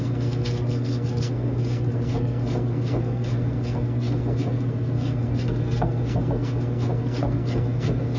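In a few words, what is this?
wire brush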